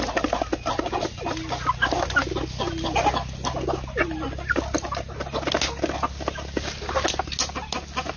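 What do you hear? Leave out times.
A flock of hens clucking softly as they feed.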